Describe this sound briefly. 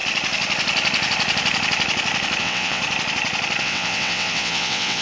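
Homemade model steam engine running fast on compressed air, with a rapid, even beat of exhaust and mechanical clatter.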